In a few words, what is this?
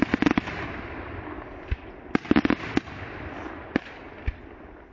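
fireworks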